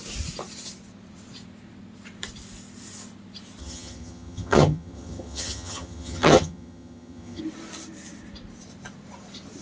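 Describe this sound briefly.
Denim jeans rustling as they are handled and laid out on a table.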